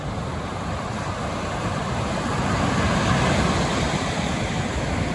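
Ocean surf washing on the beach, a steady rush that swells for a couple of seconds around the middle, with wind buffeting the microphone.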